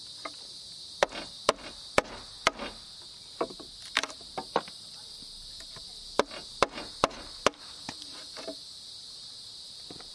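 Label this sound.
woodworking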